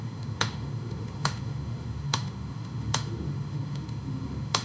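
Five separate key presses on a computer keyboard, about a second apart, re-entering a command in a terminal, over a faint steady tone.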